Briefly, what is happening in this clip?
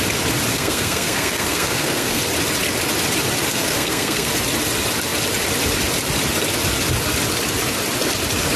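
Hail and rain falling steadily on a street and nearby surfaces, a constant hiss.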